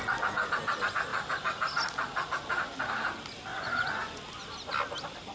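Broody hen clucking in a rapid, even series of short notes, about six a second, the food call that draws her chicks to where she is scratching. The series stops about three seconds in, followed by one longer call and one short call, with faint chick peeps throughout.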